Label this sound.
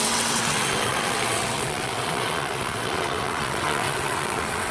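jet engine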